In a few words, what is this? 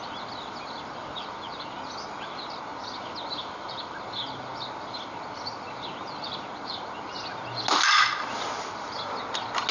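air pistol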